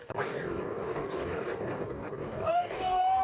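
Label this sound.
voices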